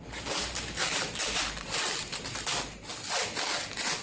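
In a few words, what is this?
plastic wrap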